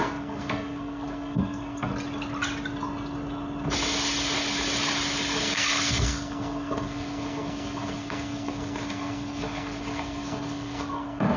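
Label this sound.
kitchen sink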